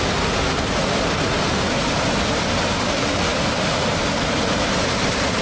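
Floodwater pouring over a concrete barrage weir and churning in the turbulent water below: a loud, steady, even rush of water.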